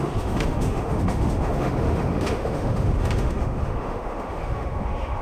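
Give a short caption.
Steel wheels of a rail bike rolling along railway track: a steady rumble with several sharp clicks as the wheels cross rail joints, whose gaps are widened by the rails contracting in the cold.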